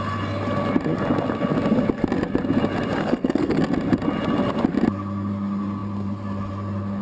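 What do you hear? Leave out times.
Motor-driven apple scratter running steadily with a low hum, its cutter grinding apples into pulp with a rough, crunching noise and occasional sharp knocks.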